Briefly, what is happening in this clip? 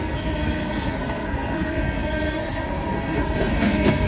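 Freight cars of a long CSX mixed freight train rolling past: a steady rumble of steel wheels on rail with clickety-clack from the rail joints, swelling louder a few times as the cars go by.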